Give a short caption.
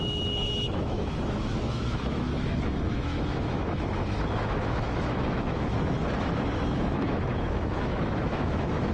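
Motorcycle riding through city traffic: steady engine and road noise mixed with wind buffeting the mic.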